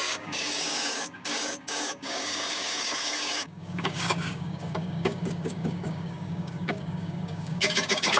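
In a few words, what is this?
metal abrading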